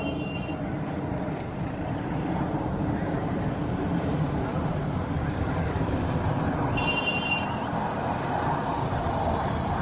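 Steady rumble of a formation of BAE Hawk jet trainers flying overhead. A brief high, horn-like tone sounds at the start and again about six and a half seconds in.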